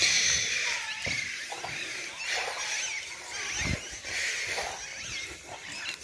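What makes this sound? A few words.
voices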